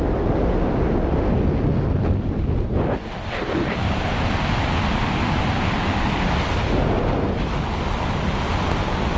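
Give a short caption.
Skydiving freefall wind rushing over a helmet camera's microphone, a loud steady roar of air.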